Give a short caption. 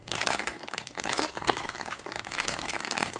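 The foil-lined plastic wrapper of an instant ramen packet crinkles and rustles as it is handled and torn open.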